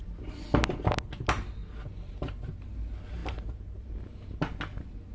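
A few scattered light clicks and knocks as the opened plastic housing and parts of an electric chain sharpener are handled on a workbench, over a faint low hum.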